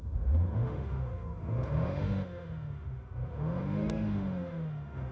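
Car engine free-revved twice in park, each rev rising then falling back in pitch, then settling toward idle.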